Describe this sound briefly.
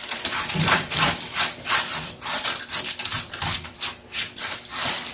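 Plastic sheeting crinkling and rustling in irregular bursts as a gloved hand scrubs a salt-fired ceramic piece with a wet sponge.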